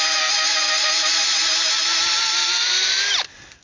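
Cordless drill running steadily in reverse, backing a long auger bit out of a freshly drilled hole in a tree trunk; its motor whine wavers slightly, then drops in pitch and stops about three seconds in.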